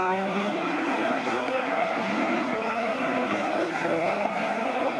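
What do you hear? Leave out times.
Several GT race car engines accelerating out of corners, each pitch climbing through the gears and dropping at every upshift, with many cars overlapping as the pack goes by.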